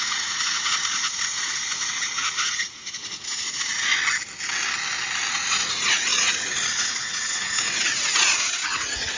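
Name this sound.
brazing torch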